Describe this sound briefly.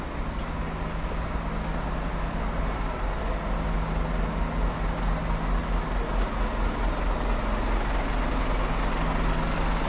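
Street traffic with a motor vehicle's engine running as a steady low hum, growing gradually louder.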